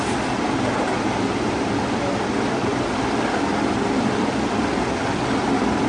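Steady mechanical room noise, a low hum with hiss, with a few faint clicks near the end.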